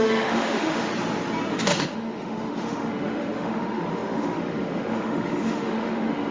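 R160 subway car's door chime ending on its lower note, then the doors thump shut about two seconds in, cutting off the platform noise. The train then starts to pull out, with a steady electric motor hum under the running noise.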